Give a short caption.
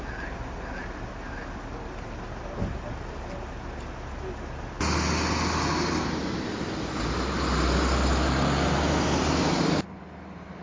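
Road traffic on a highway heard in several cut segments.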